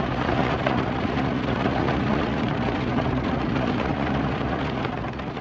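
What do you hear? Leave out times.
Steady rain falling.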